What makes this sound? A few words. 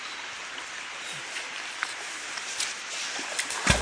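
splash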